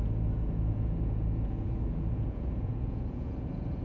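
Truck's diesel engine running, heard from inside the cab: a steady low drone as the truck rolls slowly, easing off a little about two-thirds of the way in.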